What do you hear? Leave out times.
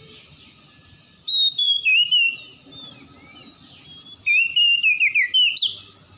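Oriental magpie-robin singing.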